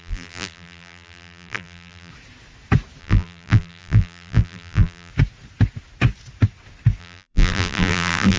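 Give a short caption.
Hand digging into compacted earth.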